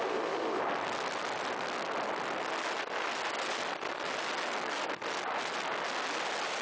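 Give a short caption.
Wind buffeting the microphone of a scooter ridden fast around a race track, with the scooter's engine running beneath it.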